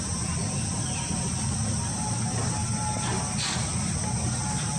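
Steady high-pitched insect chorus over a low rumble, with a short rustle about three and a half seconds in.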